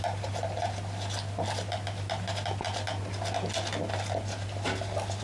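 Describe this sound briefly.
A small Chihuahua licking out an empty plastic cream cup and pushing it over a tiled floor: a busy run of light clicks, taps and scrapes of the plastic cup on the tiles along with licking.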